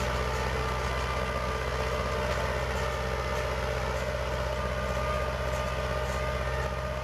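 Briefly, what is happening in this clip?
Tractor engine running steadily as it pulls rotary weeders through potato rows.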